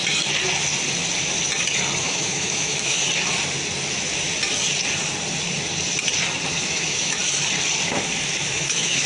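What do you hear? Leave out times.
Liver and spice masala sizzling steadily in a frying pan on the stove.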